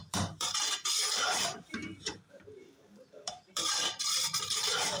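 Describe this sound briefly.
A metal spoon scraping and knocking against the sides of an aluminium pressure-cooker pot as spaghetti is stirred and tossed.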